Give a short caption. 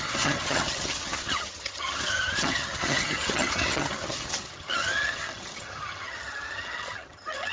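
Traxxas Summit RC truck's electric motor and drivetrain whining up and down with the throttle, recorded on the truck itself. Knocks and clatter come from the tyres and chassis hitting rocks.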